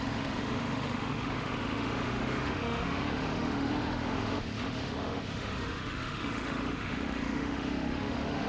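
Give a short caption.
Honda XR250 Tornado's single-cylinder four-stroke engine running under way on a trail ride, its pitch stepping up and down with throttle and gear changes.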